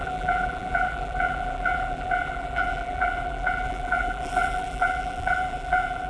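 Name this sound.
level crossing bell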